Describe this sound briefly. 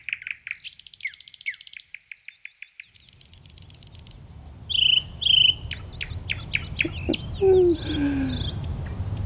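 Songbirds chirping and singing: short chirps and rapid trilled phrases.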